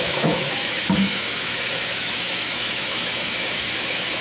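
Kitchen faucet running steadily into a bowl in a stainless sink as the bowl fills, a steady hiss of water. Two brief bumps in roughly the first second.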